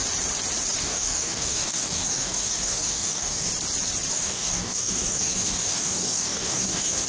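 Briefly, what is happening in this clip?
Heavy monsoon rain falling steadily, large drops pattering on gravel, puddles and pavement.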